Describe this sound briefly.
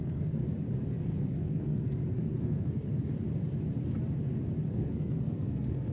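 Steady cabin noise of a jet airliner in flight: the low, even rumble of engines and airflow.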